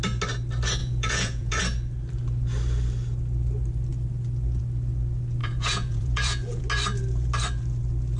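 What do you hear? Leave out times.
AC buzz-box stick welder humming steadily.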